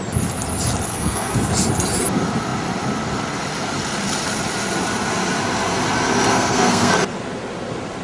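A bus engine running as the bus comes along the road, growing gradually louder before cutting off suddenly near the end.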